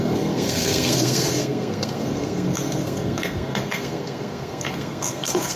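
Scattered light clicks and taps of a thin stick and small plastic toys on a tile floor as a puppy plays, with a rustling scrape about half a second in. A steady low hum runs underneath.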